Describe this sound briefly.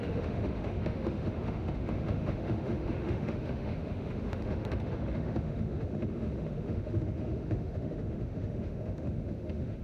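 Low, steady rumble of walking through a large tiled airport terminal, with faint scattered clicks.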